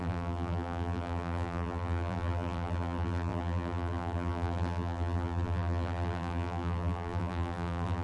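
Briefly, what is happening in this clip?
Steady low hum of an idling engine, such as a moored narrowboat's diesel, with even outdoor background noise over it.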